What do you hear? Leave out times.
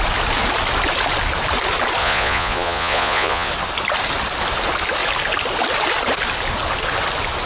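Pen drawing on paper.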